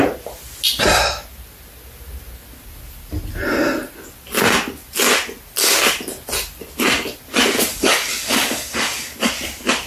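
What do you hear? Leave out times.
A person biting into a raw green chili pepper and chewing it.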